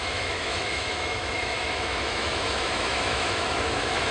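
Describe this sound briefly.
Boeing 767-300F's twin jet engines spooling up to takeoff thrust.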